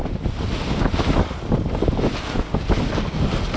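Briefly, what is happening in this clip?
Wind rushing over the microphone on a sailboat under way, with the loose headsail flapping and rustling as the crew handle it.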